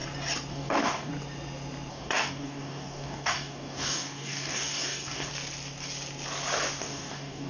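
Chicken bones being picked off a ceramic plate and dropped into a cardboard takeout box: three sharp taps about a second apart, then softer rustling of the box, over a steady low hum.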